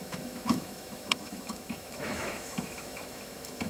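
A few sharp clicks and light knocks of a stepper motor and its jaw coupler being slid onto a ball screw, the metal standoffs meeting the actuator's end plate, with a brief scrape just past halfway.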